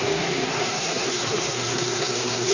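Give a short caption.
Belt grinder running, grinding a knife handle's wooden scales, steel tang and pins down to shape against the belt. The motor keeps a steady hum and tone, and the grinding noise grows and eases several times as the work is pressed on and lifted off.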